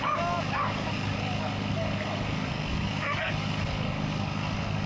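Afghan hounds yelping and barking in short high-pitched cries, several in the first second and two more about three seconds in: hounds straining at the start of a lure-coursing run.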